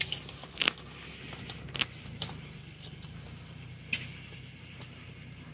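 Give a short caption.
Rustling and handling of a wet nylon mesh fish bag in grass, with a scatter of short crackles and clicks.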